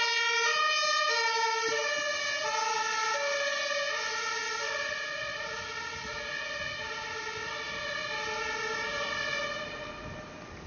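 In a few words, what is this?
siren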